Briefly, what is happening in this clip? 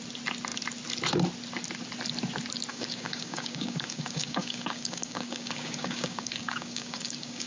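Chihuahua puppies eating soft mushy food from a shallow plastic tray: a faint, steady patter of small wet chewing and smacking clicks, with a few louder knocks against the tray.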